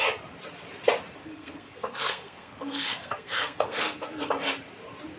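Chalk scratching on a chalkboard in a series of short strokes, as arcs are drawn with a board compass and then a line is ruled along a set square.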